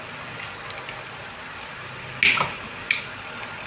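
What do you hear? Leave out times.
A few sharp clicks and light knocks from small objects being handled.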